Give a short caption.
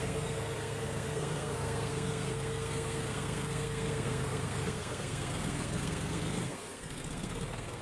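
A John Deere tractor's diesel engine running steadily under load, with the rear tyre churning through mud and splashing water.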